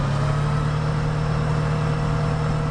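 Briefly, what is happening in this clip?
Clark forklift engine running steadily under the load of a CNC milling machine.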